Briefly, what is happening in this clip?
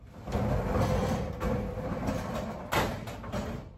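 Metal roll-up door of a self-storage unit being unlatched and rolled up.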